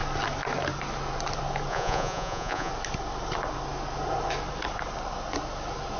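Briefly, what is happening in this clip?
Cat lapping water from a toilet bowl.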